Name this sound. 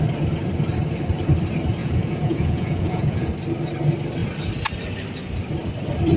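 boat engine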